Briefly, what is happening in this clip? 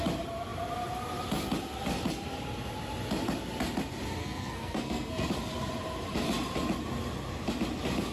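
Taiwan Railway EMU3000 electric multiple unit pulling out and accelerating past.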